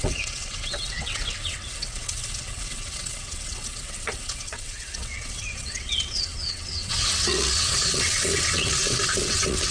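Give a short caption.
Wooden spoon stirring in an earthenware clay pot of spiced cooking liquid over a wood fire.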